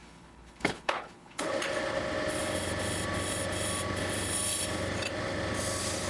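Metal turning tool scraping a plaster mould as it spins on the wheel: a loud, steady rasping scrape with a hum under it. It starts about one and a half seconds in, after two sharp knocks, and cuts off abruptly at the end.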